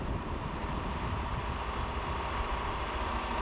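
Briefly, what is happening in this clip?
Freshly rebuilt 3-litre Colombo V12 of a 1962 Ferrari 250 GT/E running under way, heard close up over the open engine bay.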